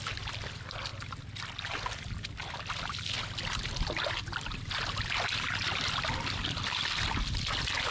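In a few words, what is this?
water splashing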